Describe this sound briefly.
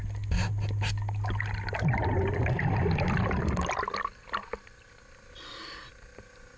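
Underwater, a diver's regulator breathing.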